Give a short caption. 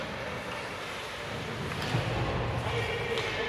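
Ice hockey play in an echoing indoor rink.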